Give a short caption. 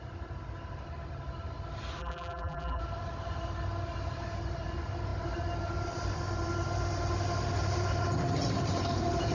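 Diesel freight train approaching and passing close by.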